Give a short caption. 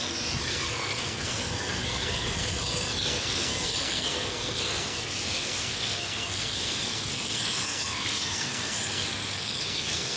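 A large flock of birds calling nonstop in a tree: a dense, noisy chorus of many overlapping high-pitched chirps and squeaks.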